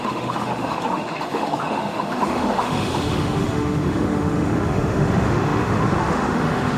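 A steady rushing, water-like noise that swells about two seconds in and grows slowly louder, replacing a low held note and faint crackling.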